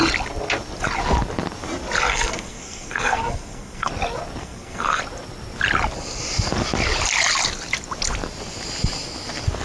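Water splashing and sloshing in short bursts, about one a second, as a cloth is dipped into the river beside an aluminium boat. A few light knocks sound in between.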